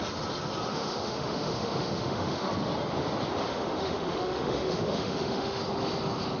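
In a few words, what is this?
jet airliner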